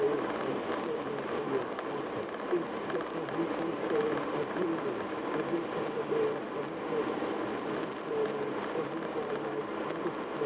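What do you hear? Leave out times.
Steady road and tyre noise of a car cruising at highway speed, heard from inside the car.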